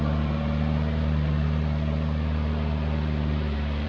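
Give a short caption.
Powertrac Euro 60 tractor's diesel engine running hard under heavy load, pulling a double disc harrow through deep sand.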